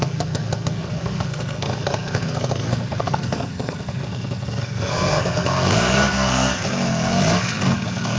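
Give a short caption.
A classic trials motorcycle engine running at low revs as the bike descends a steep muddy section.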